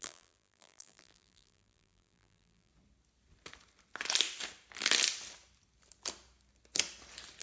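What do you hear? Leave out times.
Pink glitter slime, clear slime with makeup mixed in, being kneaded, squeezed and stretched by hand: irregular runs of sticky squishing and popping as trapped air escapes, broken by a few quieter pauses.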